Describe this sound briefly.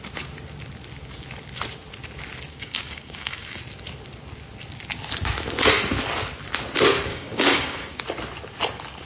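Fluffy slime being squeezed and stretched by hand: soft sticky crackling.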